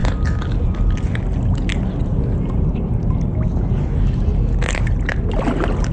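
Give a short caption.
A sea otter biting and crunching through a crab's shell.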